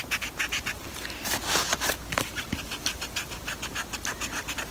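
Graphite pencil scratching on a sketchbook page in quick, even back-and-forth strokes, about five a second, with a short break in the rhythm in the middle.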